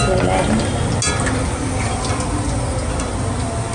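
A steel spoon clinks twice against a steel kadai, once at the start and again about a second later, while chicken fries in the oil with a steady faint sizzle.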